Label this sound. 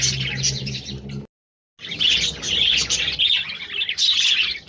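budgerigar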